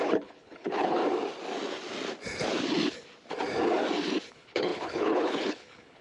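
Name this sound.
snow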